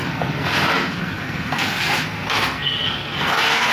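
A flat metal spreading blade scraping thick, rough texture compound across a wall in a few short strokes, then one longer, louder stroke near the end.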